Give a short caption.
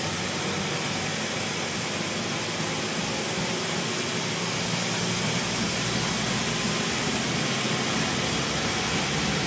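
Scania N230UB single-decker bus under way: its five-cylinder diesel engine running with steady road and tyre noise.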